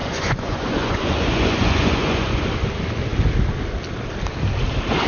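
Sea waves breaking and washing over rocks at the water's edge, with wind buffeting the microphone; a brief click about half a second in.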